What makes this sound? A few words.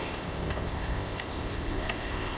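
turn signal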